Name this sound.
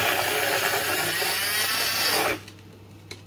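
coffee machine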